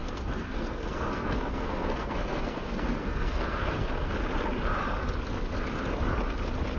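Mountain bike riding fast along a dry dirt trail: heavy wind rumble on the camera microphone over steady tyre noise on loose dirt and gravel.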